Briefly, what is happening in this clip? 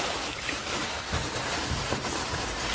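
Close-miked eating sounds: chewing and wet mouth sounds, with a few soft clicks and squishes of seafood-boil food being picked from a metal tray.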